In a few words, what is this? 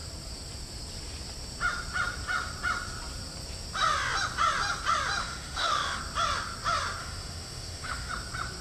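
crow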